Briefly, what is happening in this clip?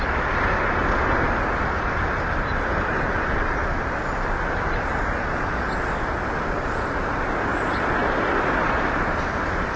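Strong wind buffeting an outdoor eagle-nest camera microphone: a loud, steady rushing rumble that cuts in abruptly and never lets up.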